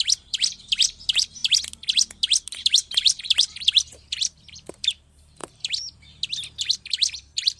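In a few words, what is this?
prinia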